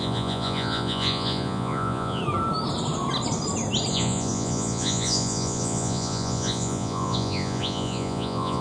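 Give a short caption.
Birds chirping and calling: many quick high notes and short falling whistles, over a steady background hiss.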